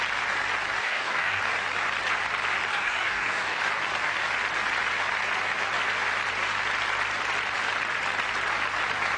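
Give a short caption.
Large audience applauding steadily.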